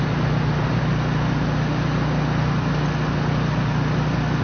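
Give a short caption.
Steady low engine hum over outdoor road-traffic noise, with no distinct events.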